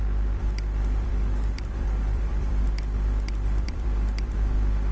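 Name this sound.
electrical hum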